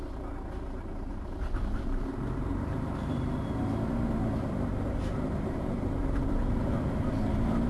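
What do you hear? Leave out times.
Rear-mounted engine of a Mercedes-Benz Citaro bus idling at a standstill. It runs steadily.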